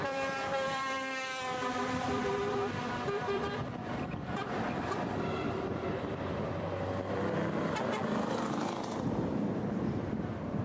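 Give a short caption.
A convoy of lorries passing below, with steady engine and tyre noise. Truck air horns sound several times.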